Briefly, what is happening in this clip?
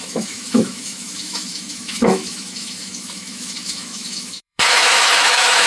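Chopped amaranth, spinach and chili sizzling in a hot pan, with a utensil knocking and scraping against the pan as the greens are stirred.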